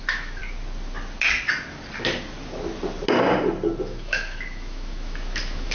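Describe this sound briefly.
Eggs tapped against the rim of a porcelain bowl and cracked open one after another: a series of sharp, irregularly spaced taps and clinks, each with a brief ring from the bowl.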